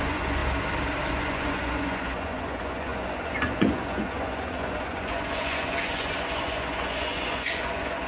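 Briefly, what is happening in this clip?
Electric hoist running under load as a quarter-ton granite blank is lifted, over a steady workshop din; it is louder.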